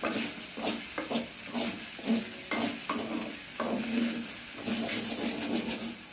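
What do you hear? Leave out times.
Chicken fried rice being stir-fried in a metal wok: a steady sizzle with a wooden spatula scraping and knocking against the pan in quick, irregular strokes as the freshly added rice is tossed through.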